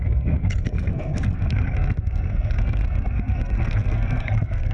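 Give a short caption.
Dog sled gliding fast over a packed snow trail: a steady rushing noise from the runners and the ride, with heavy wind rumble on the microphone and a few brief knocks from bumps in the trail.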